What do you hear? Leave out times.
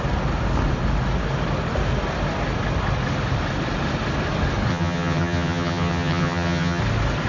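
Steady low rumble of vehicle engines running close by on a city street.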